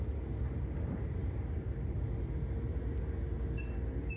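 Passenger motor ship's diesel engine running with a steady low rumble as the ship moves slowly, with a faint steady hum. Two brief high chirps near the end.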